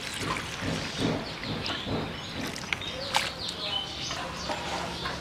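Birds chirping, with people's voices in the background.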